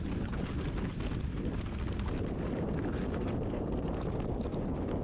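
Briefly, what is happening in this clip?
Wind buffeting the camera microphone during a fast mountain-bike descent, with a steady stream of clicks and rattles from the bike over rough trail.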